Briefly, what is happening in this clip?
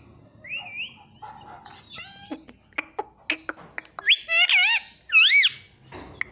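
Indian ringneck parakeet giving a run of chirps, clicks and short whistles.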